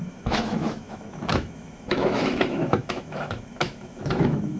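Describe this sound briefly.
Wooden Thomas toy engine pushed by hand along wooden railway track: its wheels roll and rattle over the track, with sharp wooden clicks and knocks. The sound comes in several irregular bursts.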